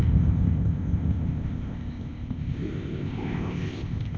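Moving car heard from inside the cabin: a steady low rumble of road and engine noise.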